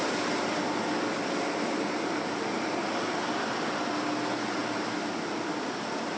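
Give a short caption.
Car wash air blowers running: a loud, steady rush of air over an even motor hum, starting suddenly.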